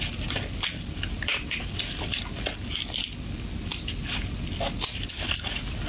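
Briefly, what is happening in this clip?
Close-up eating sounds of a person sucking and chewing spicy beef bone marrow from a bone held to the mouth: a dense, irregular run of wet smacks and clicks.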